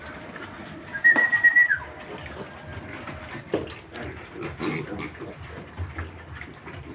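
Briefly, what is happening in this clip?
Piglets scrambling and eating feed on a concrete pen floor, with many scattered clicks and scuffles.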